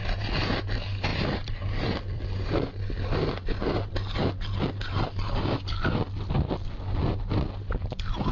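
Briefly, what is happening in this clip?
Close-up crunching of a block of packed shaved ice soaked in passion fruit juice, bitten off and chewed in many rapid crunches, over a steady low hum.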